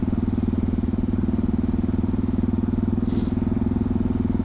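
Yamaha MT-03 660's single-cylinder engine running at a steady engine speed under way, its exhaust fitted with the baffle. A short hiss comes about three seconds in.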